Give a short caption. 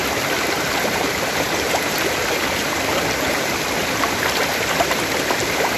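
Shallow mountain stream running over pebbles and rocks: a steady babbling rush of water.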